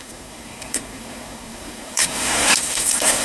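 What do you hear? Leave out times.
Scattered sharp metallic clinks and taps of hand tools being handled at a stationary lathe: a steel spanner and rule used at the toolpost and carriage while setting the depth stop.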